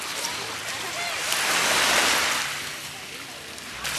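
Small waves washing in on a pebbly, shell-strewn shore, one swell of surf rising and falling away about two seconds in.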